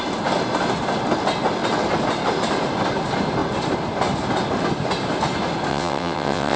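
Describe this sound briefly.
Freight train wagons rolling past in a steady, unbroken rumble of wheels on rails, with frequent clacks from the wheels over the track.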